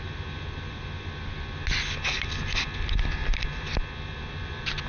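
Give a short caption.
Airbus A320 cabin noise in flight: a steady jet-engine and airflow drone with a low hum, heard inside the cabin.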